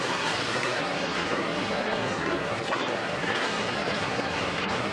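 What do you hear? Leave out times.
Long-reach demolition excavators at work: a steady diesel engine drone under the clatter of broken concrete and debris falling from the building. There are two or three sharp knocks from the demolition.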